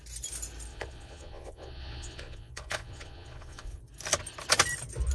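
Car keys jangling and clicking as they are handled in a Jeep's cabin, with a burst of jingling about four seconds in. Near the end the engine starts with a low rumble and a steady warning chime tone begins.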